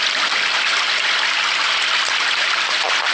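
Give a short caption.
A river rushing over rocks: a steady wash of running water, with scattered faint clicks.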